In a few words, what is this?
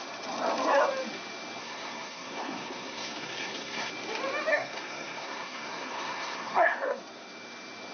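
dog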